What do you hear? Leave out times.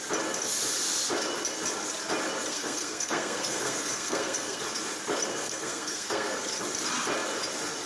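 Automatic BST trimming machine for aluminium aerosol cans running through its cycle.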